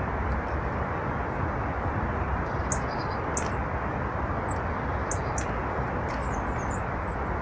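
Short, high chirps from small birds over a steady rushing background, clustered from about three seconds in, with a quick run of several notes near the end.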